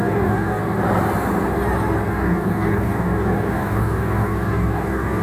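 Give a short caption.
Boat engine running steadily beneath the deck: a low, even hum that holds one pitch throughout.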